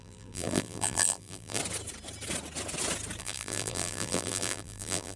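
Plastic bag of porridge crinkling and rustling as it is handled and opened, with many small sharp clicks; it starts about half a second in.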